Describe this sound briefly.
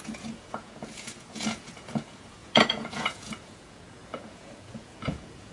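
Bare fingers mixing rice and fried pork chop on a ceramic plate.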